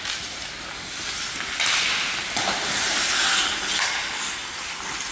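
Ice hockey skate blades scraping and carving the ice in swelling hisses, with a few sharp knocks about two and four seconds in.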